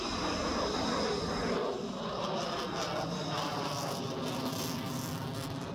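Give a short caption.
F-22 Raptor's twin Pratt & Whitney F119 turbofan engines roaring loudly as the jet flies its demonstration maneuvers overhead. The pitch of the roar sweeps up and down as the jet passes and turns.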